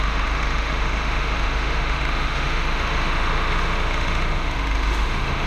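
Forklift engine idling steadily while it holds a truck-mounted crane in place.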